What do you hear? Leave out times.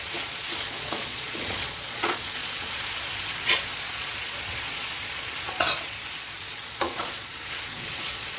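Mola fish, potato and jackfruit-seed chorchori sizzling steadily in a nonstick frying pan.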